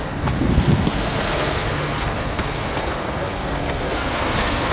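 Small waves washing and lapping against the stones at the water's edge, swelling and easing a couple of times, with wind rumbling on the microphone.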